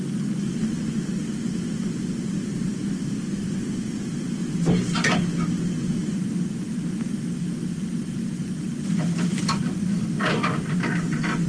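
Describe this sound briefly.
Film soundtrack audio: a steady low hum with hiss.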